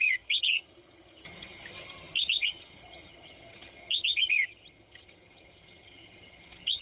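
A caged female red-whiskered bulbul singing in short phrases of quick, falling chirpy notes, four phrases about two seconds apart, over a steady high-pitched whine.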